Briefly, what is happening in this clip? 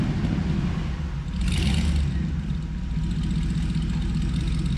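V8 engine of a freshly built 1955 Chevrolet 3100 rolling chassis running through its Heartthrob exhaust: a steady low idle, revved up briefly a few times.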